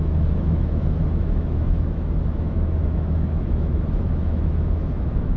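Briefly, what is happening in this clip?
Renault Captur TCe 1.2's turbocharged four-cylinder petrol engine and road noise while driving, a steady low drone with no revving.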